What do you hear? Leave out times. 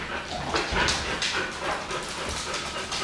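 Boxer dog panting hard during play.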